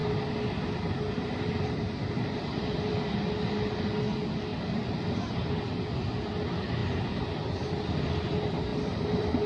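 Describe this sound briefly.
Jet engines of a British Airways Airbus A380, four Rolls-Royce Trent 900s, at taxi power: a steady rushing noise with a steady whine.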